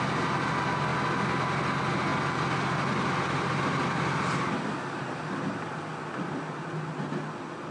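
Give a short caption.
Diesel railcar running at speed, heard from inside the passenger car: a steady engine drone with a faint whine on top.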